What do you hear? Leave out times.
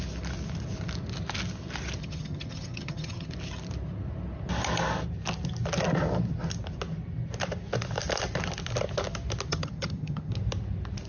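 Plastic card sleeves and printed pouches crinkling and rustling as photocards are packed by hand, with light taps and clicks on the desk.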